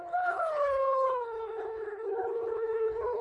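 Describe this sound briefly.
Several wolves howling together in a chorus: long, overlapping howls at different pitches that glide up and down.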